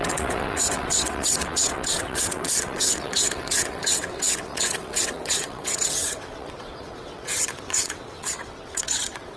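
Socket ratchet clicking in quick, even strokes, about three clicks a second, as it tightens the T-bolt hose clamp on an intake coupler. It stops briefly about six and a half seconds in, then goes on with slower, fainter clicks.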